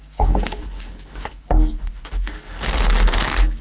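A tarot deck shuffled by hand: a sharp onset about half a second in, another knock just under two seconds in, then a longer rush of riffling cards about three seconds in.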